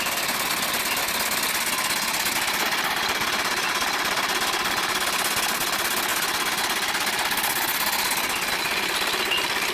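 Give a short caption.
Live-steam 2-inch scale Burrell Thetford Town showman's engine running under way in third gear: a steady, rapid, repetitive chuff of the exhaust and clatter of the motion.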